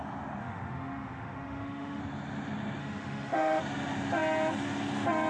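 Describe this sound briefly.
A train horn gives three short blasts to start a street race. A nitrous 2008 Corvette Z06 and a supercharged 2014 Corvette Stingray launch with a burst of noise and run hard, their engine notes climbing.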